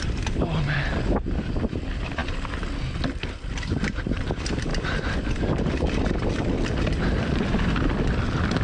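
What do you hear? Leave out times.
Mountain bike riding fast down dirt singletrack: wind buffeting the camera microphone, tyres rolling on dirt, and the bike rattling and clattering over bumps.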